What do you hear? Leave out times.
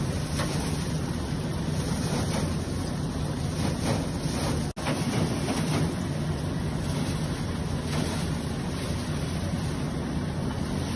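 A belt-driven stationary threshing machine runs steadily as cereal stalks are fed through it, giving a loud, continuous mechanical noise of drum and belts.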